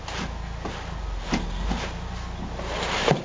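Hydraulic clutch pedal being pressed down by hand through its free play. The pedal and its linkage give a few faint clicks and knocks over a steady low hum.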